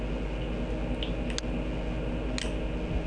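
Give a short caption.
Computer mouse clicking: about ten short, sharp single clicks at uneven intervals, over a steady electrical hum.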